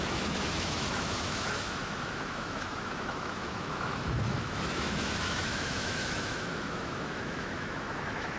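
Sea waves breaking and washing in: a steady surf hiss that swells twice, about four and a half seconds apart, each surge opening with a low thud.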